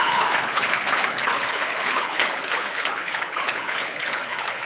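Audience applauding and cheering in a hall, the clapping slowly dying down.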